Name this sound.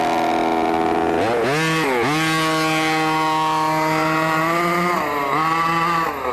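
RC car engine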